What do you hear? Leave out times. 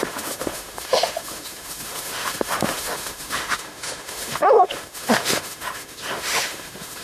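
Hunting hounds on a mountain lion track: a few short whines and yips.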